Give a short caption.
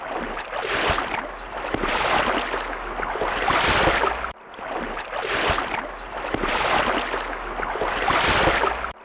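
Sea surf: waves breaking and washing up the shore in swelling, rushing surges. The same short stretch repeats.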